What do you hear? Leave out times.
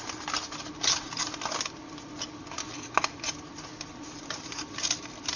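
Sheet of origami paper rustling and crinkling as hands fold and crease it, with irregular sharp ticks and clicks in bursts. A faint steady hum runs underneath.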